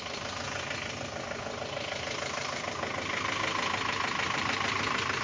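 Ford Transit ice cream van idling, a steady engine hum that grows louder over the few seconds as it is neared.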